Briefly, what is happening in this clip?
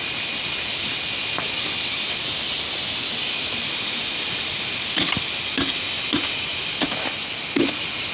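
Long-handled spade chopping into hard soil.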